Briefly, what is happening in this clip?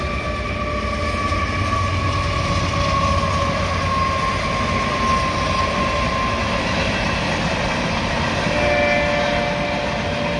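Union Pacific freight train passing behind GE diesel locomotives.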